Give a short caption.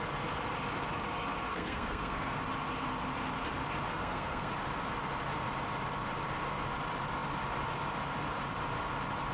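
Steady hum and whine of a stopped electric train's onboard equipment, heard from inside the car with its door open.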